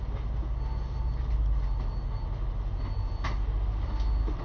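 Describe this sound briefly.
Interior noise of an Alexander Dennis Enviro500 MMC double-decker bus in slow city traffic.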